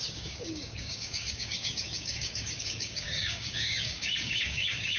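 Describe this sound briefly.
Small birds chirping and twittering in a steady outdoor chorus.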